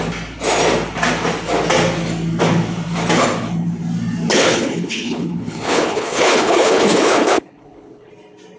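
Irregular rustling and knocking handling noise from a handheld phone camera being moved around, over a low steady hum. It cuts off suddenly near the end, leaving only a faint hum.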